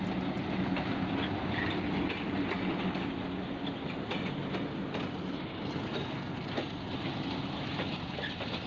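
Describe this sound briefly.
Pakistan Railways PHA-20 diesel locomotive passing close at the head of a passenger train.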